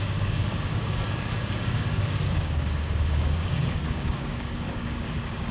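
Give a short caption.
School bus engine running and road noise heard from inside the cab while driving, the engine note shifting up and down several times as the bus speeds up and slows.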